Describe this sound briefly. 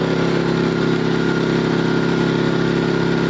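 Lawn tractor's 12.5 hp Briggs & Stratton I/C engine running steadily.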